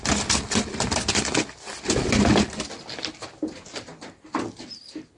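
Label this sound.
pigeon wings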